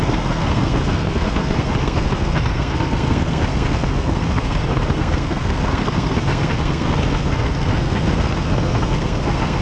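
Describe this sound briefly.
Tour helicopter in flight: a loud, steady drone of rotor and engine, unchanging throughout.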